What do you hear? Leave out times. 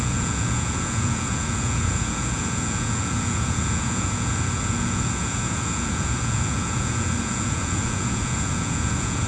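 Steady, loud machine-like hum and hiss, heaviest in the low end.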